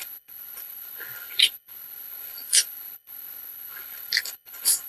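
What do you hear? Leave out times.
Small scissors snipping green craft paper: a few faint, short snips spaced out.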